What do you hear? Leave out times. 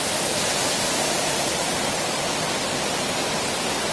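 Waterfall.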